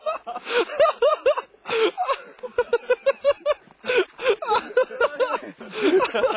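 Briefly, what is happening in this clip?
Hard laughter in quick repeated bursts.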